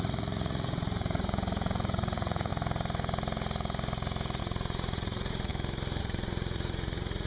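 Ditch Witch SK300 mini skid steer's engine running steadily while the machine is driven.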